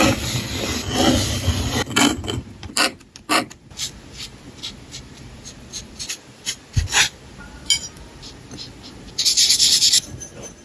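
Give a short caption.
Pencil and ink pens scratching and rubbing across drawing paper in quick, irregular strokes.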